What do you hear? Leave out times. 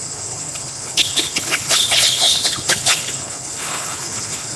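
A steady, high-pitched chorus of insects.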